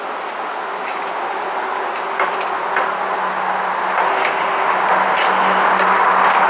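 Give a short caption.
Footsteps on dry fallen leaves.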